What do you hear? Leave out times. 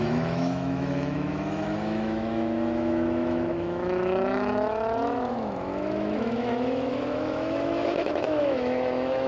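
Nissan GT-R R35 twin-turbo V6 and a Porsche 911 accelerating hard from a standing start in a drag race.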